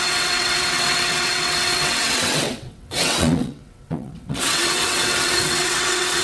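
Cordless drill with a 7/16-inch bit boring a hole through a black plastic enclosure shell, its motor running with a steady whine. It stops about two and a half seconds in, gives a couple of short bursts, then runs again for about two seconds before stopping near the end.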